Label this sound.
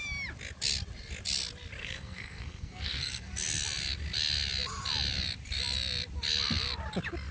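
gull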